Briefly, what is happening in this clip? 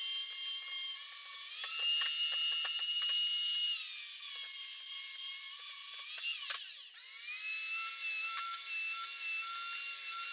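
Porter-Cable benchtop thickness planer running in three long runs. Its whine drops in pitch each time a board feeds through and rises again as the board clears. A few short knocks come before it starts.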